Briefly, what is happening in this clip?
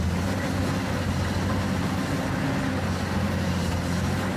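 Caterpillar hydraulic excavator's diesel engine running steadily, its pitch dipping and rising slightly.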